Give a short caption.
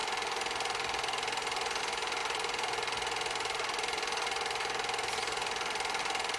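Film projector running, with a steady fast mechanical clatter over a constant hum.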